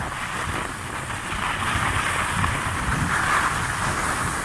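Wind rushing over a handheld smartphone's microphone and skis hissing over groomed snow during a downhill run, louder from about two seconds in.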